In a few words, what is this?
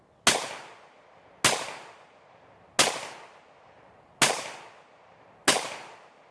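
gunshot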